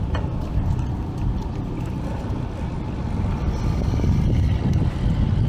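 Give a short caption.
Wind buffeting the microphone.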